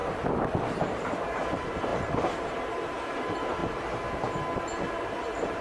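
Running noise of a moving express train heard on board: wheels rolling on the rails with a clickety-clack over the rail joints and a faint steady high tone. It cuts off suddenly near the end.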